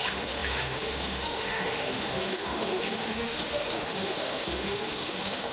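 A steady stream of urine splashing into the water of a toilet bowl, starting abruptly about a third of half a second in.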